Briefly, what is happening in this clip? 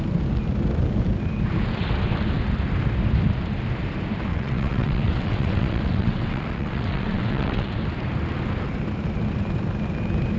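Airflow buffeting the helmet camera's microphone during a parachute descent under an open canopy.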